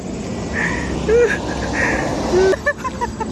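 A woman sobbing with emotion, with short, broken cries and gasps, over a steady low rumble.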